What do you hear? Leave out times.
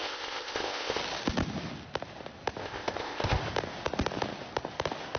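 Fireworks display: a constant hiss and crackle of rising fireworks, broken by many sharp bangs.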